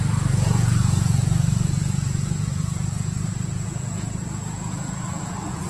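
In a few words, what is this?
engine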